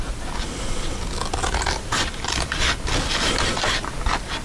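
Scissors cutting through cardstock: a run of faint, irregular snips and scratchy clicks as the blades close along the score line.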